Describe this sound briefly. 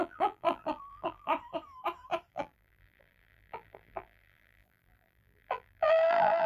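A woman laughing helplessly behind her hand in a rapid run of short 'ha' bursts, which trails off.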